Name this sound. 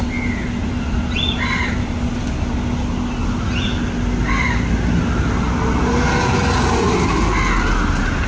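siren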